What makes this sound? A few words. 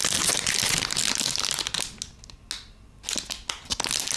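candy wrapper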